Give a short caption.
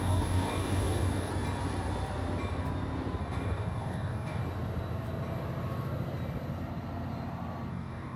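Shore Line East passenger train pulling away: a rumble of wheels and running gear with a steady high whine on top, fading steadily.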